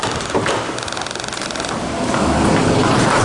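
Otis hydraulic elevator's sliding doors moving: a few clicks, then a rising rumble that ends in a sharp clunk near the end.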